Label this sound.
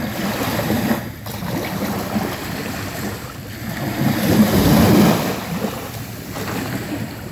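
waves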